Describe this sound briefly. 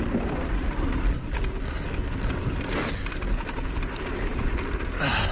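Riding noise from a mountain bike descent on a dirt trail: wind buffeting the action camera's microphone over the rumble and rattle of tyres and bike on the ground.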